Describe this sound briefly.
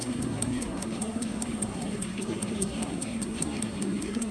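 A 1926 Hamilton 902 12-size, 19-jewel pocket watch ticking faintly, a fast and even tick from its running movement.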